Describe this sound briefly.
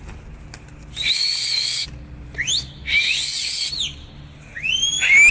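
A person whistling loudly, several long breathy whistles one after another, each rising in pitch. This is a pigeon keeper's whistle to drive freshly released pigeons up into the air.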